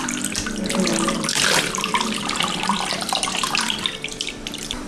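Bath water poured from a plastic cup over a dog in a bathtub to rinse it, splashing and trickling irregularly. The loudest gush comes about one and a half seconds in.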